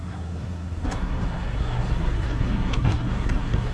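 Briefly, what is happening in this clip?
Third-generation Toyota Tacoma pickup running, heard from inside the cab.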